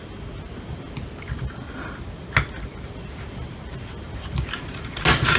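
Soldering-bench work with a soldering iron and copper desoldering braid: a few light clicks and taps, then a sharp clatter of clacks about five seconds in as the braid's spool is handled.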